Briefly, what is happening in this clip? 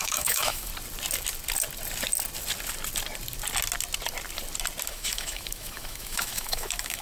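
Siberian husky eating a wet meat-and-pellet mash from a steel bowl: a continuous run of quick wet lapping and chewing smacks, busiest in a few spells, with the light clink of its tether chain.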